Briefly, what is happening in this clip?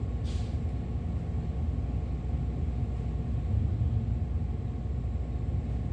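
Bus idling while stopped, heard from inside the cabin: a steady low engine rumble with a constant hum.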